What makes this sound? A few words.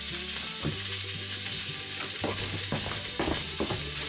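frying food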